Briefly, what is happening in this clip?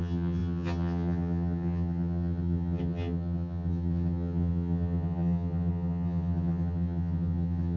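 Steady low rumble of a car's engine and tyres, heard from inside the cabin while it drives along at a constant pace, with a few faint ticks.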